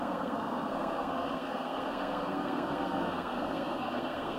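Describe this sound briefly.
Portable circular-blade sawmill running steadily, its engine driving the large blade through a log to saw timber beams.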